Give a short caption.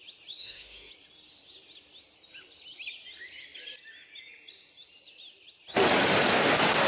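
Birds chirping and trilling in repeated phrases.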